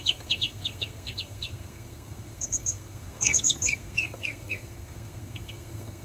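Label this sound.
chick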